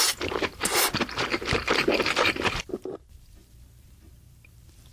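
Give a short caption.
Close-miked chewing and biting of king crab meat, with dense crunching and crackling.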